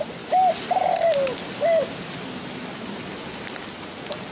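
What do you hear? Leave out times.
Spotted dove (tekukur) cooing.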